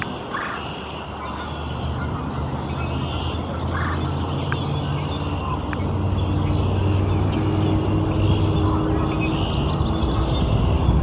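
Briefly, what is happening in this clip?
Several wild birds singing and calling in short chirps and phrases over a steady low hum.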